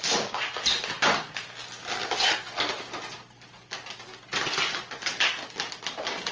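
Orange latex twisting balloons rubbing and squeaking under the hands in a string of short, irregular bursts as the leftover end is tied off and pulled between the balloon segments.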